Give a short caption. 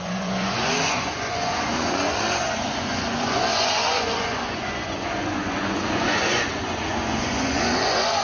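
Winged sprint cars' V8 engines running on a dirt oval during pace laps behind the pace car, revs rising and falling.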